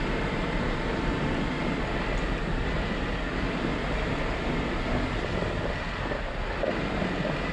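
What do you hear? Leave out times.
Jeep Wrangler driving on an off-road forest trail: a steady low rumble of engine and tyres on the trail, with a few short knocks and rattles along the way.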